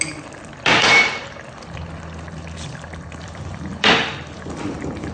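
Two sharp metallic knocks, about three seconds apart, each ringing briefly, as a utensil or bowl strikes the aluminium cooking pot while coriander and garam masala are added.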